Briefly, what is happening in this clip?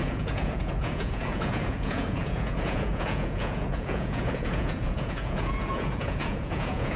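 Freight cars of a Canadian National train rolling across a steel deck-girder railway bridge.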